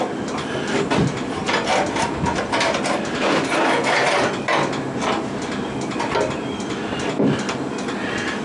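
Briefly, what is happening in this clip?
Intermittent clinks, clicks and knocks of hand tools and metal parts being handled during tiller repair work, irregular and with no steady rhythm.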